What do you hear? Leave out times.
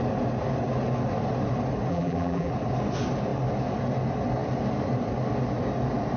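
Steel candy scrapers clinking and scraping on a stainless steel table as boiled sugar candy is worked, over a steady low hum.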